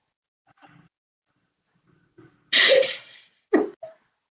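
Two short, breathy bursts of a person's laughter about three seconds in, after near silence.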